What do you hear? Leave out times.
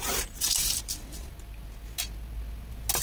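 Pencil marking and drawing lines along a metal ruler on kraft paper over a cutting mat: faint scattered ticks and light clicks of the ruler and pencil, with a few longer scratching strokes.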